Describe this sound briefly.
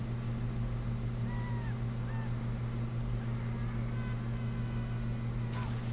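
A steady low hum.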